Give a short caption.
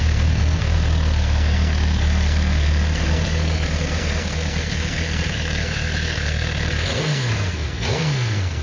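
Suzuki GSX-R1000's inline-four engine idling steadily.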